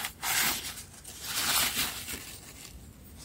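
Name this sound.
paper towel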